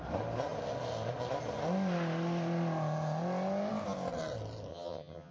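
Subaru Impreza 2.5RS flat-four engine pulling hard from a standing start, the revs climbing and holding high, then falling off sharply near the end as the throttle is lifted.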